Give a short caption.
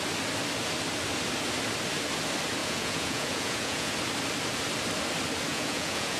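Waterfall rushing steadily, a loud, even hiss of falling water that does not change.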